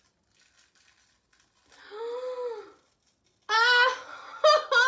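A woman's pained wordless cries as she peels a charcoal peel-off mask from her skin. A short rising-and-falling moan comes about two seconds in, then loud, high-pitched squealing cries in the last second and a half.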